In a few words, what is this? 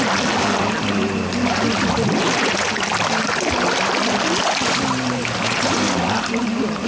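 water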